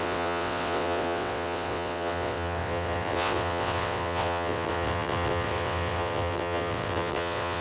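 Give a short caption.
A JR KiHa 189-series diesel limited-express train (Hamakaze) passing through a level crossing.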